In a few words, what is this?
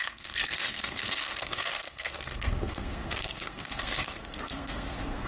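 card pack wrapper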